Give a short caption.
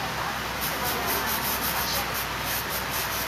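A brush or drawing stick scratching across a large stretched canvas in repeated short strokes, over a steady background hiss.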